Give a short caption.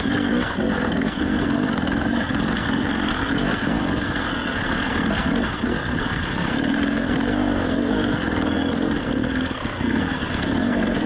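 KTM dirt bike engine running under load on a trail ride, its pitch rising and falling as the throttle is worked.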